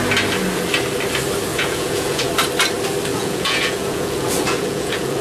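Gopchang and vegetables sizzling on a flat metal griddle while metal spatulas scrape and clack against the plate at an irregular pace as the food is tossed.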